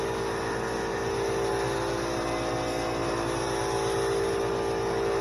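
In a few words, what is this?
spray gun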